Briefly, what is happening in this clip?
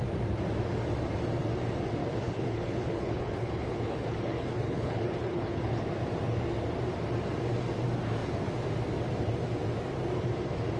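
Norfolk Southern intermodal freight train with trailers on flatcars rolling across a steel trestle, making a steady low rumble.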